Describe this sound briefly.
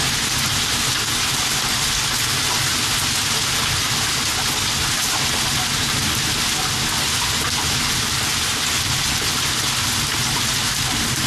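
Heavy rain from a hailstorm pouring steadily, with a dense patter of small sharp impacts on the surfaces around.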